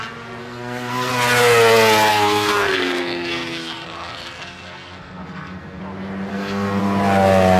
Unnamed Road, Derby, UK - British Motorcycle Grand Prix 2006 ... MotoGP warmup ...
British Motorcycle Grand Prix 2006 ... MotoGP warm up ... one point stereo mic to mini-disk ...